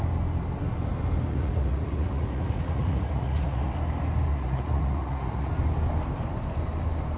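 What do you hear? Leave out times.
Steady roar of dense interstate highway traffic, a continuous wash of tyre and engine noise with a heavy low rumble.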